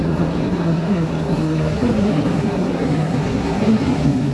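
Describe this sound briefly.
John Deere 445 garden tractor's engine running steadily with the mower deck engaged, cutting wet, tall grass. Its note wavers a little now and then under the changing load.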